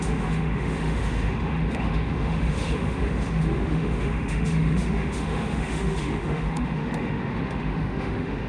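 Steady low rumble with a constant hum, typical of a hotel room's air conditioning running.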